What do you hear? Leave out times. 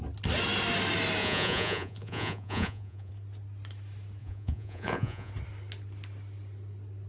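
Cordless drill with a 5.5 mm split-point metal bit boring through a stack of PVC binder covers.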